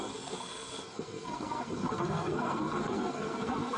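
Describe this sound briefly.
Scuba diver breathing through a regulator underwater.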